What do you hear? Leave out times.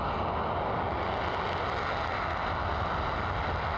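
F-15 fighter jet taking off, its twin jet engines loud and steady.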